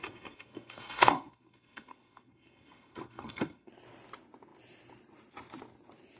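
Clear plastic toy packaging being pried and pulled open by hand: scattered clicks and cracks of hard plastic. The loudest comes about a second in, with a small cluster near the middle.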